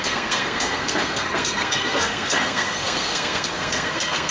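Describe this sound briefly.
Freight cars rolling past at track side: steady wheel clatter with many sharp clicks as the wheels cross rail joints and switches, and a thin high-pitched wheel squeal held through most of it.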